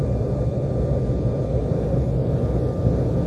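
Jet airliner's engines and wheels heard from inside the cabin as it rolls along the runway: a steady low rumble, growing slightly louder, with a faint thin whine above it.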